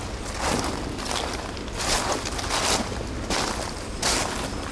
Court-St.-Étienne, Belgique - Walking in the dead leaves
Walking in the dead leaves, in a beautiful autumn forest.